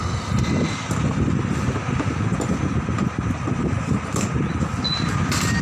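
A steady low mechanical rumble, like a nearby engine running, with a few sharp clicks in the last couple of seconds from the plastic tool case being handled.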